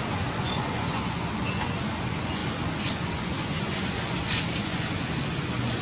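Steady outdoor background noise: a low rumble under a high, wavering hiss, with a few faint clicks.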